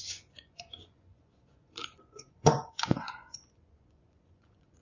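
Brady plastic lockout/tagout padlock being worked apart by hand: a series of small, sharp clicks and clinks of its metal and plastic parts, the loudest about two and three seconds in.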